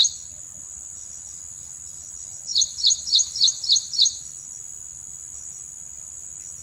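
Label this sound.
insects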